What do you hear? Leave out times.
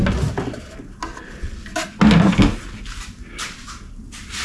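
A hand scoop digging and scraping through foundry molding sand in a plastic bucket, in irregular bouts, with several sharp knocks.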